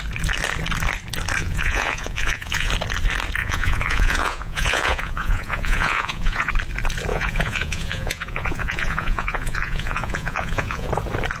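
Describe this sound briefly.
A dog crunching and chewing raw duck neck, the bones cracking between its teeth in a quick, uneven run of crunches.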